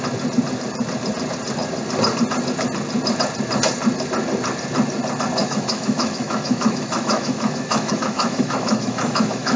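Cumulative compound DC motor running steadily with no load on 120 volts at about 1,750 rpm: a steady hum with a fine, rapid ticking over it.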